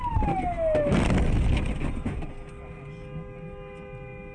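A wailing siren falling in pitch cuts off about half a second in, followed by a loud rushing burst of noise. After that a car horn is held down, sounding one steady two-note blare.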